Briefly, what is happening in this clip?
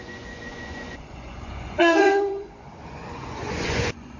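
British diesel multiple-unit train horns sounding short two-tone blasts.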